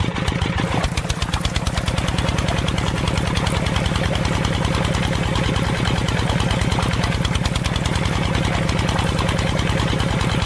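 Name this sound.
model engine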